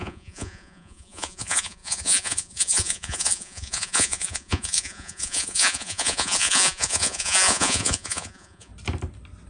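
Plastic wrapper of a football trading-card pack being torn open and crinkled by hand: a crackling, tearing rustle that starts about a second in, is loudest past the middle, and stops a little over a second before the end.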